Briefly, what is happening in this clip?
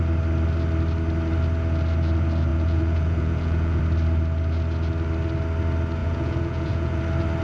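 Robin DR400 light aircraft's piston engine and propeller droning steadily, heard from inside the cockpit in flight.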